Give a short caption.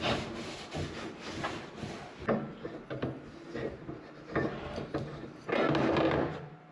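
Irregular rubbing and scraping as a Mr. Heater Buddy portable propane heater is wiped down with a disinfecting wipe and handled on a wooden workbench, with short knocks of its plastic case against the wood.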